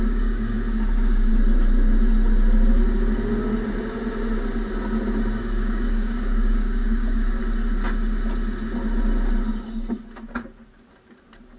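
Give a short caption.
Car driving, heard from inside the front wheel well: steady tyre and road rumble with a low hum.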